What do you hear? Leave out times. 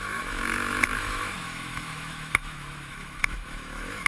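Motocross dirt bike engine racing, its revs rising and falling repeatedly through the gears, heard from a helmet-mounted camera with wind rush on the microphone. Frequent sharp clicks and knocks run through it.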